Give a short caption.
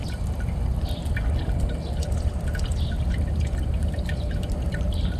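A thin stream of water from a drinking-fountain tap trickling and splashing into a stone basin while a cat laps at the stream with its tongue, giving many small wet ticks. A steady low rumble runs underneath.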